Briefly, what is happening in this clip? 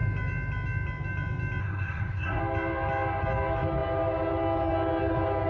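Norfolk Southern locomotive horn sounding from an approaching train, a chord held throughout over the train's low steady rumble. The chord shifts higher.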